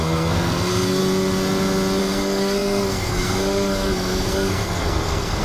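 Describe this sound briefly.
2004 Polaris RMK 800 snowmobile's two-stroke twin engine running under way.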